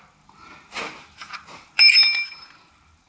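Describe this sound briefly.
Irregular metallic clicks and taps of a hand tool working on a motorcycle's shift linkage.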